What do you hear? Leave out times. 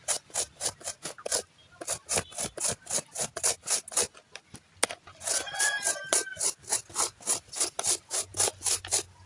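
Carrot being grated on a plastic hand grater with metal blades.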